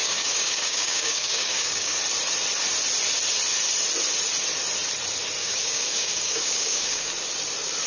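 Shredded cabbage and vegetables sizzling steadily in hot oil in a pan, stirred now and then with a wooden spatula.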